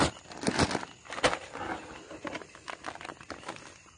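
A plastic fertilizer packet crinkling and rustling as it is handled, with an irregular run of sharp crackles and clicks, loudest in the first second and a half.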